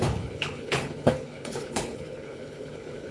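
Clinks and knocks of a glass pot lid being set onto a stainless steel saucepan on a gas stove: about six in the first two seconds, the loudest just over a second in, followed by a low steady hiss.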